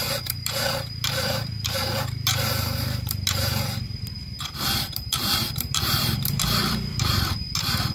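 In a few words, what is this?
chainsaw file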